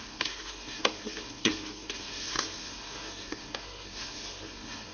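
Thin cake batter being emptied from a mixing bowl into a baking tray, with a few scattered light clicks and taps over a low background.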